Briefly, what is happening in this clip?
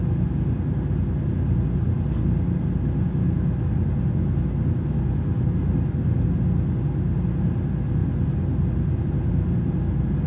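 Steady low rumble and hum of a ship's running machinery, with faint constant tones above it.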